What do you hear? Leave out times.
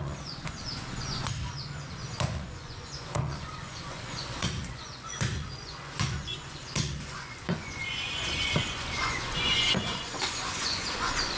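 Butcher's cleaver chopping goat meat and bone on a wooden chopping block.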